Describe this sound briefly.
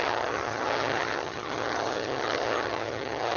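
Mitsubishi F-2 fighter's F110 turbofan in full afterburner through the takeoff roll and lift-off: a loud, rough jet rush with an uneven throbbing crackle.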